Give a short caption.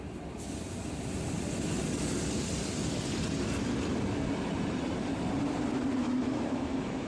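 Electric-locomotive-hauled passenger train arriving along the platform and braking to a stop.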